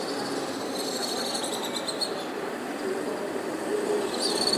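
Steady hum of city traffic from the streets below. Over it come high, buzzy trilling calls of birds, once about a second in and again near the end.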